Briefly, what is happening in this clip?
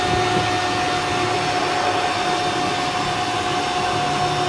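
Electric air pump running steadily as it inflates a plastic inflatable bathtub, switching on abruptly.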